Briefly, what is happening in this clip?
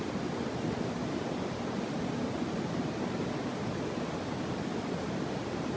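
A steady, even hiss with no changes or separate events.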